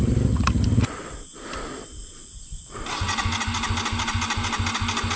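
Kawasaki KLX150 single-cylinder dirt bike being cranked on its electric starter for a few seconds, chugging evenly without catching: the rider suspects a flooded carburettor. Before that, a motorcycle engine runs loudly close to the microphone and cuts off abruptly.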